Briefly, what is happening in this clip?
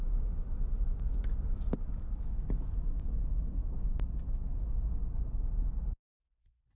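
Car driving along a road, heard from inside the cabin as a steady low rumble of road and engine noise with a few small knocks.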